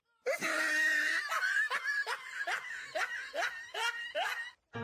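A person laughing in a run of about eight falling-pitched bursts, one roughly every half second, stopping shortly before the end.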